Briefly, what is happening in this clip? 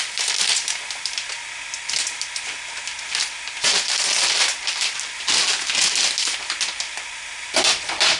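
Kraft-paper-faced fiberglass insulation batts rustling and crinkling in repeated short bursts as they are pulled from between wall studs and wrapped around a mini fridge.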